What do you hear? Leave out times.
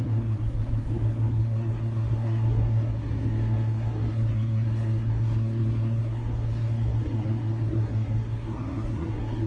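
Steady low engine drone with a strong hum on the apron as an Airbus A380 is moved by a tug at its nose.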